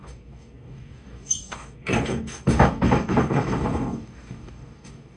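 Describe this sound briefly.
A stainless-steel countertop ice cream maker being handled.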